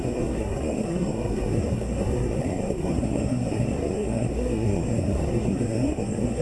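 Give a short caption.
Car driving at road speed, heard through a GoPro mounted on the hood: a loud, steady rush of wind and road noise.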